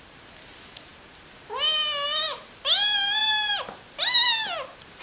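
Calico kitten meowing three times in a row, starting a little under two seconds in, each meow under a second long.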